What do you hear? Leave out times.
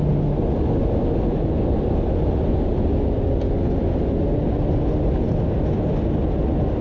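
Bass boat outboard motor running under way.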